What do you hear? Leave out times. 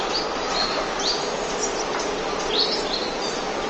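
Birds chirping in short, scattered calls, several at a time now and then, over steady background noise.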